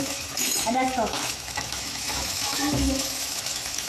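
Eggs sizzling in oil in a hot frying pan while a slotted metal spatula stirs and scrapes them around the pan, with one louder scrape about half a second in.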